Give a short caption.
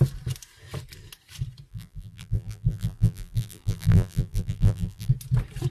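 Blue glitter slime squeezed and squished fast by hand.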